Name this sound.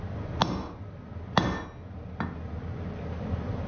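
hammer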